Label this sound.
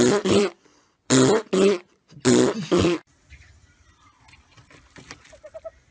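animal sounds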